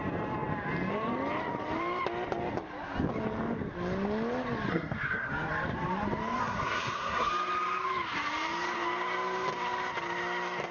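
Drift car's engine revving hard. Its pitch swings up and down at first, then is held high as the rear tyres squeal through a long smoky slide, until the revs drop near the end.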